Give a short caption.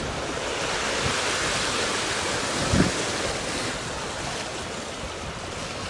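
Wind blowing across the microphone: a steady rushing with irregular low buffeting thumps.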